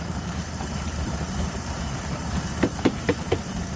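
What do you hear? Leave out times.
Trommel sieve running steadily, its mesh drum turning on a caster roller while sifting two-year-old leaf mould.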